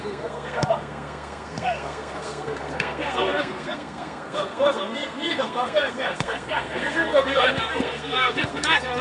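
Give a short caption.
Football players shouting to each other across the pitch.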